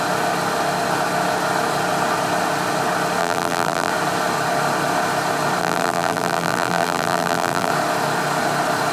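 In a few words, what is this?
milling machine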